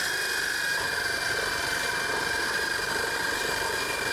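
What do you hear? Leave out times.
Stand-mounted electric core drill running with a steady high whine, its water-fed, carbide-toothed core bit boring a hole through a wall.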